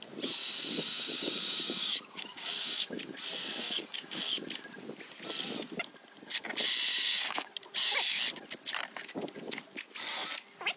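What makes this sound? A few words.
cordless drill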